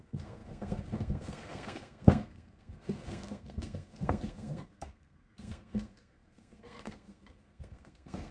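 Irregular knocks, taps and rustles of a cardboard box and its packaging being handled and opened, with one sharper knock about two seconds in.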